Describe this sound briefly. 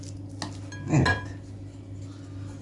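Metal potato masher working boiled potatoes in a bowl, its wires clinking and knocking against the bowl at an irregular pace.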